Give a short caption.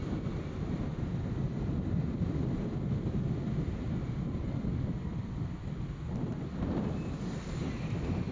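Motor scooter riding along a city street, heard from the rider's seat: a steady low engine and road rumble with some wind on the microphone.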